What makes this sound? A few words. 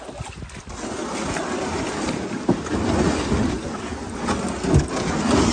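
wind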